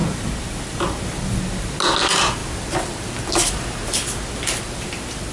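Plastic Lego pieces clicking as they are handled and fitted together: scattered sharp clicks, with the loudest cluster about two seconds in and a few lighter ones after.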